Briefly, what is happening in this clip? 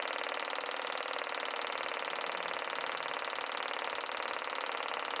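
Old Italian Z-motor compressed-air model engine running steadily, spinning a 7-inch pusher propeller at low, powered-glide power as the regulated air pressure tapers off.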